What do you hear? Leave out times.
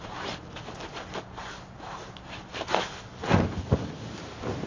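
Cotton bedsheets rustling and being smoothed and handled as a bed is made.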